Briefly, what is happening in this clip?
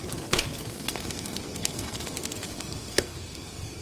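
A fire crackling.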